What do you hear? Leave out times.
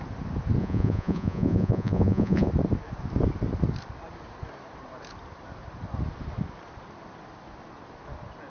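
Wind buffeting the microphone: a loud, low rumble that surges in gusts.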